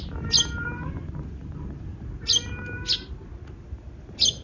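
Sparrows chirping: short, sharp cheeps in three pairs, each pair about half a second apart, over faint background hiss.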